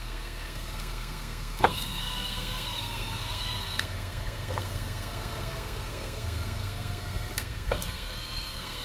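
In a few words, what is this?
power window motor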